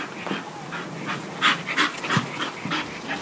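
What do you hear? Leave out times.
Bull terrier panting in quick, rhythmic breaths.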